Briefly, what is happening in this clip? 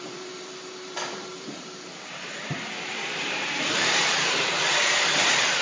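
A vacuum cleaner with a long hose and floor wand runs steadily, its motor giving a constant hum under a rushing hiss.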